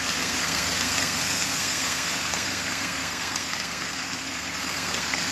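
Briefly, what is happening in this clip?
Rain falling steadily, a dense even hiss.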